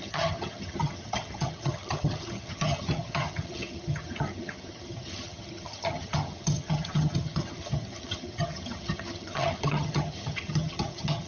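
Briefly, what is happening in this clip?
Hands stretching and folding buttered dough in a glazed clay dish: an irregular run of soft slaps and clicks, with a few sharper knocks now and then.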